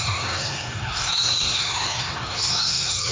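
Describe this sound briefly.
Newborn kittens mewing.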